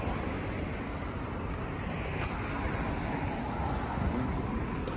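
Street traffic: cars driving past on a city road, a steady rumble and hiss of engines and tyres.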